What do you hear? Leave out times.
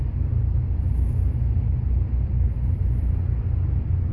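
Friodur 6/8" straight razor scraping through lathered stubble on the neck in short, crisp strokes that come in clusters. A steady low rumble runs underneath and is louder than the razor.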